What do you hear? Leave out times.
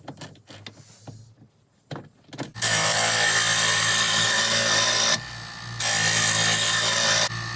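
Wood lathe running with a gouge cutting a spinning glued-up block of offcuts, a loud scraping hiss over a steady motor hum. The cutting comes in several stretches that start and stop abruptly.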